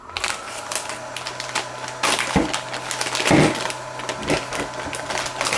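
Plastic anti-static bag crinkling as a circuit board is slid out of it and handled, with several sharp clicks and knocks, the loudest a little past halfway.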